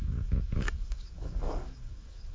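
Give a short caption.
Wind buffeting a body-worn action camera's microphone as a hiker walks on a mountain track, with the scuff of footsteps and occasional knocks.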